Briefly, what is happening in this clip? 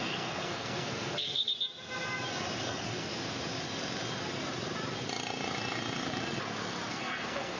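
Busy street traffic: motorbike and car engines running steadily with horns tooting several times, and voices in the street.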